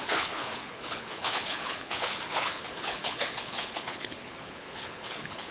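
Eclectus parrot's feet and a small bead pattering and scuffing on a wooden floor: an irregular string of short, faint scratchy clicks, several a second, thinning out after about four seconds.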